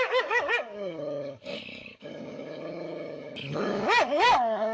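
A dog vocalizing in drawn-out calls that rise and fall in pitch, with a lower, steadier stretch in the middle and the loudest calls near the end.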